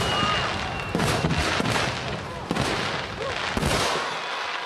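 Aerial fireworks shells bursting in quick succession: a dense run of sharp bangs and crackling with a low rumble, thinning out about four seconds in.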